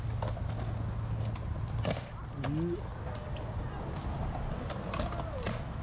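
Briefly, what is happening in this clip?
Skateboards on concrete: a steady low rumble broken by many sharp clacks of boards popping, slapping down and hitting ledges.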